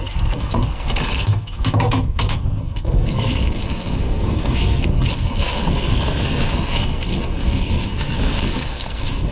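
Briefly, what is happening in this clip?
Steady wind on the microphone and water washing against a small outrigger fishing boat at sea.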